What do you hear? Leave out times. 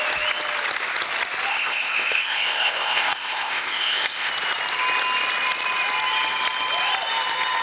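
Large studio audience applauding steadily, with voices cheering and calling out over the clapping.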